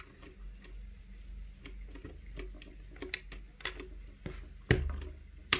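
Small plastic clicks and taps of PBT keycaps being handled and pressed onto the Cherry MX Red switch stems of a 60% mechanical keyboard. One sharper click comes about five seconds in, and a quick flurry of clicks near the end.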